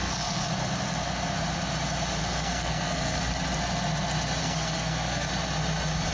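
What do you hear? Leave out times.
Claas Lexion combine harvester's engine running steadily as the machine manoeuvres to take up its header.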